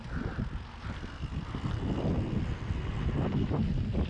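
Mountain bike running down a rough dirt trail: a rumble of tyres on the ground and the bike rattling over bumps, with wind buffeting the microphone. It gets louder about two seconds in.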